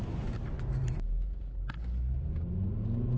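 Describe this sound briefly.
Volvo S60R's turbocharged five-cylinder, heard from inside the cabin, accelerating hard through the gears of its manual gearbox.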